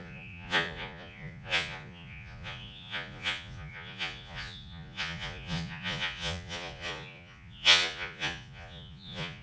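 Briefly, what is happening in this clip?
Socket ratchet clicking in repeated quick runs as two 12 mm bolts are backed out.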